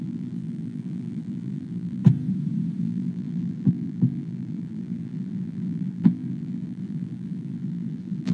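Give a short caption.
Steady low background hum with four short, sharp clicks.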